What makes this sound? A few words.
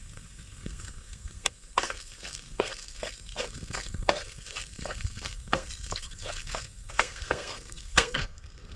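frying pan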